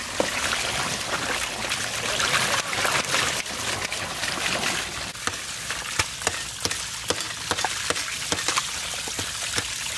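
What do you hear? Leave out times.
Knife strokes scraping and tapping along large catfish on a bamboo-slat table, as slime is scraped off the skin.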